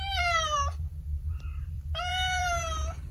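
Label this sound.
cat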